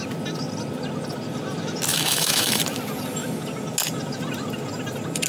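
Cloth rag rustling, then one sharp metal clink about three and a half seconds in and a few lighter clicks near the end, as the carbon-brush holder assembly of a brushed 48 V golf cart motor is handled. A steady low hum runs underneath.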